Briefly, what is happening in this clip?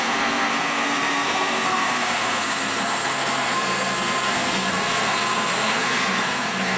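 Self-propelled on-track maintenance machine running past on the rails.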